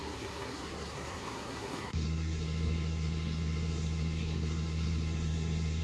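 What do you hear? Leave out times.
Rebuilt Cummins M11 inline-six diesel running steadily on a test stand under heavy load.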